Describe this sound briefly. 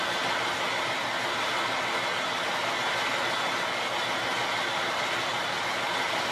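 KiHa 32 diesel railcar's engine idling steadily while the car stands at a platform, a constant hum with a cluster of steady tones.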